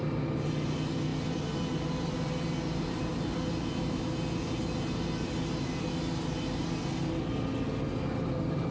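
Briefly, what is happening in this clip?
New 56-inch B. H. Payne F-pattern circular sawmill blade ripping a board off a log.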